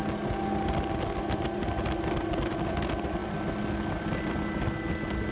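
Steady drone of a helicopter heard from inside the aircraft, engine and rotors running, with a few steady tones over the noise and a scatter of faint clicks in the first half.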